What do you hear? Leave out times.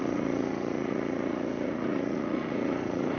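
A few knocks.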